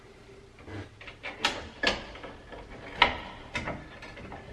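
Screwdriver and wire clicking and scraping against the metal neutral bar of a breaker panel as a neutral wire is set under its loosened terminal screw: about five sharp clicks, spread out a half second to a second apart.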